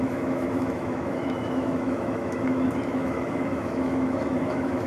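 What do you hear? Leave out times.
Steady drone of running machinery.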